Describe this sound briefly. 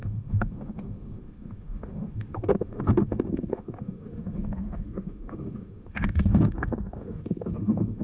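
Muffled, low rumbling of river water heard by a camera submerged in its waterproof housing, with scattered knocks and clicks.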